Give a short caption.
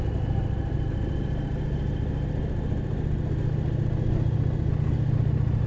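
Indian Challenger motorcycle's V-twin engine running steadily at low speed while the bike rolls along a cobbled track.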